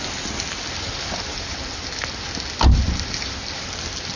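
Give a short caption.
Steady rain pattering, with scattered drips ticking.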